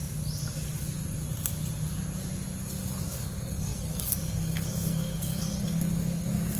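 Steady low mechanical rumble with a humming tone, with a few faint, short, high chirps over it.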